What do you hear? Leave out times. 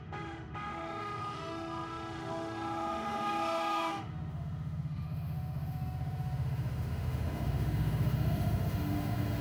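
Lead diesel locomotive's air horn sounding for the grade crossing.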